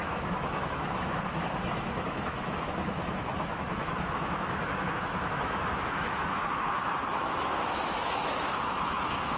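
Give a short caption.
Steam train running past on the line.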